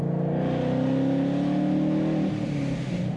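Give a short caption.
Ford Mustang 5.0 V8 exhaust heard from inside the cabin, under acceleration.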